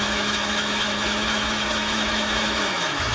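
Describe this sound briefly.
Countertop blender blending a liquid egg mixture with chunks of Spam and cilantro, run in two pulses.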